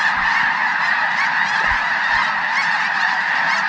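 A huge flock of snow geese calling overhead: a dense, steady din of many overlapping calls.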